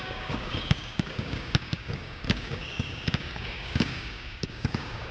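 A basketball bouncing and feet pounding on a hardwood gym floor, heard as irregular sharp thuds, with a few short sneaker squeaks.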